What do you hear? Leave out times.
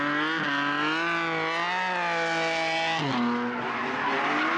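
Drift cars sliding one after another, their engines revving hard with the pitch rising and falling as the throttle is worked, over screeching tyres. The sound changes abruptly a few times as one car gives way to the next.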